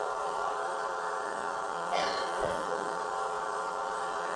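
Steady electrical buzz with many even overtones, a constant hum carried through the sound system, with a faint brief noise about halfway through.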